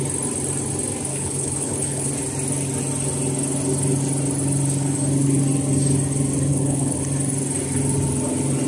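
Steady machine hum from running mask-making machinery, with a constant low drone and a faint high-pitched whine.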